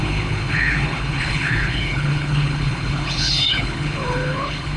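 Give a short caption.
Cat meowing: a few short meows.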